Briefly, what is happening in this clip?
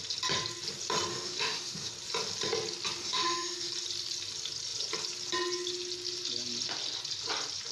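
Sliced onions sizzling in hot oil in an aluminium pot, with a metal spoon repeatedly scraping and clinking against the pot, each knock setting the pot ringing briefly.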